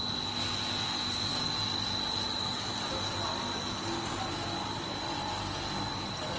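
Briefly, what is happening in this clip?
Automobile sealing strip extrusion line running: a steady machinery hum and noise with a constant high-pitched whine.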